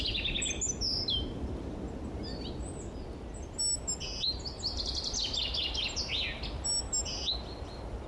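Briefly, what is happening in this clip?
Forest songbirds singing: short trilling phrases, many sliding downward, follow one another with brief gaps, over a steady low background hiss.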